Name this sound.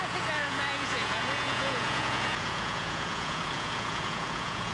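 truck engine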